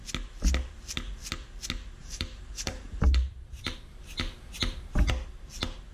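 Hammer tapping repeatedly on the pressed-in centre stud of a Porsche Boxster S IMS bearing, driving it out into the hollow intermediate shaft so the bearing can be pulled. Sharp, steady taps at about three or four a second.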